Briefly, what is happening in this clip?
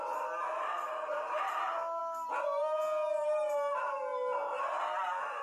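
Husky howling: a string of several long howls, each sliding down in pitch, with rougher, noisier stretches between them.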